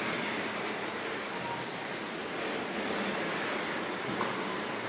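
Radio-controlled race trucks running laps: a steady rush of motor and tyre noise with high-pitched motor whines that rise and fall as the trucks speed up and slow down.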